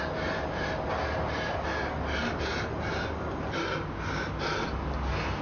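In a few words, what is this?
breathing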